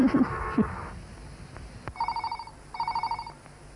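A telephone ringing twice, each ring a trilling tone about half a second long, the two close together.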